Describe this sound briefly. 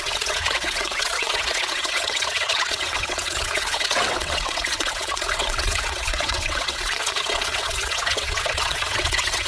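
Water running steadily down a small gold sluice box with green matting and trickling into the tub beneath, as paydirt is fed in by hand.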